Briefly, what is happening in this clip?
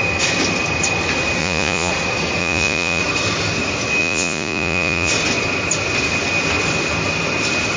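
Fully automatic toilet-roll and kitchen-towel packing machine running.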